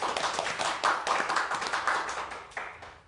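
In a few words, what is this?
applause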